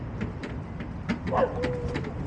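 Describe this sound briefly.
Backyard hens.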